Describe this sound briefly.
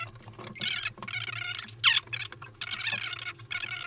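Paper sheets and craft materials rustling and crinkling as they are handled on a table, with a few small clicks, over a steady low hum.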